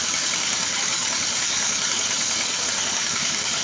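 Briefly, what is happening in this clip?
Steady workshop background noise, an even hiss with no clear rhythm or tone.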